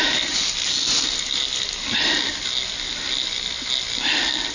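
Small ice-fishing rod and reel handled over the hole while the jig is let down on its line: short rustling, scraping noises, the first right at the start, then about a second in, a little after two seconds and again past four seconds, over a steady hiss.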